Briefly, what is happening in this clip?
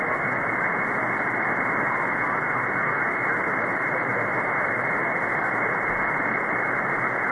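Shortwave receiver audio from the SDRplay RSPduo tuned to 1.930 MHz lower sideband on the 160-metre amateur band: steady, narrow static hiss with a weak ham operator's voice faint under the noise.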